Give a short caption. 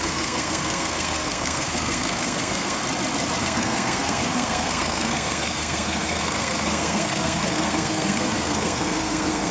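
Subaru Impreza WRX STi Version IV (GC8) turbocharged EJ20 flat-four engine idling steadily, heard from over the open engine bay.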